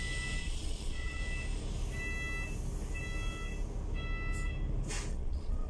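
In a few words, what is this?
bus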